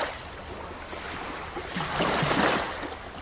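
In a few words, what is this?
waves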